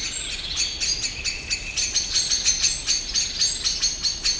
Cold summerday in forest, Taavi Tulev